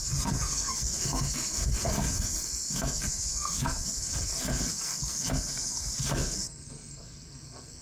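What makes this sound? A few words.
knife chopping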